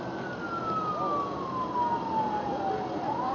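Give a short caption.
Emergency vehicle siren on a slow wail.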